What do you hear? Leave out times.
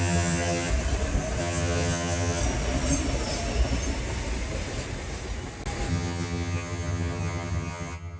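Seoul Line 4 electric subway train passing on an elevated viaduct: a loud, steady rumble of wheels on rails.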